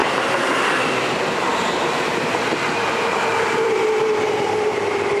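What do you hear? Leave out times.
Seibu 2000 series electric train pulling into a station: wheels on the rails and a whine that falls steadily in pitch as the train slows.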